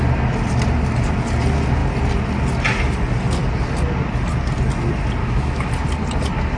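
Steady low hum in a car cabin, with faint rustles and a few small clicks, and one brief higher sound about two and a half seconds in.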